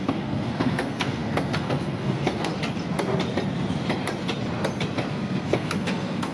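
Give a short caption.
Class 232 'Ludmilla' diesel locomotive sounding its horn as it passes.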